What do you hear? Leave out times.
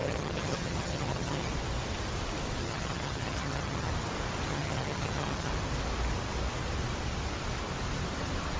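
Steady heavy rain falling on hard surfaces.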